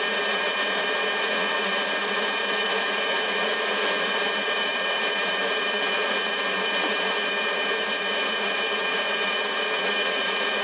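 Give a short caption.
Fume extractor blowing steadily.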